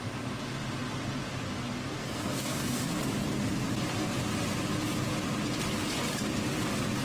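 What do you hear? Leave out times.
Kitchen work noise.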